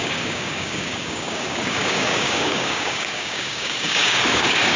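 Ocean surf breaking and washing up a sandy beach, with wind buffeting the microphone. A single sharp click a little past three seconds in, and the wash grows louder about four seconds in.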